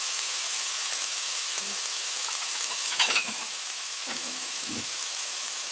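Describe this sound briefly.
Pork and vegetables sizzling steadily in a stone-coated wok as they stir-fry, with a few brief knocks.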